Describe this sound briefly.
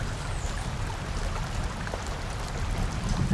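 Steady rain falling on a forest, a continuous patter of drops on leaves and wet ground.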